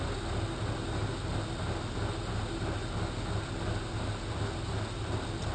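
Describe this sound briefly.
Front-loading washing machine running a wash cycle: the drum turns through soapy water with a steady low motor hum and drum rumble.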